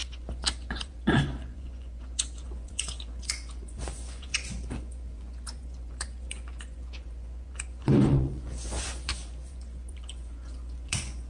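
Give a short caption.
A person slurping and chewing instant noodles close to the microphone. There are several slurps.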